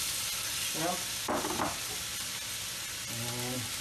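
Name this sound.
stir-frying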